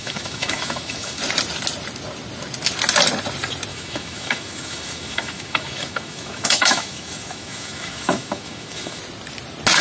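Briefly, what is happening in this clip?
Rustling in tall grass and brush with scattered, irregular snaps and cracks of dead wood as someone moves through it, handling fallen branches.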